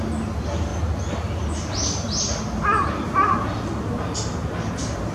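Wild birds calling in woodland: short, sharp high calls, two loud ones about one and a half seconds in and more near the end, with two lower, rougher calls about two and a half seconds in.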